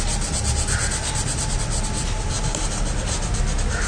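A colouring tool scratching on a paper worksheet in quick back-and-forth strokes as a shape is filled in.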